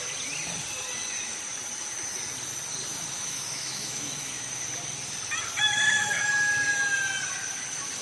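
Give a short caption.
Forest elephant tearing down palm fronds: a few sharp cracks and rustles of snapping leaves, over a steady high insect whine.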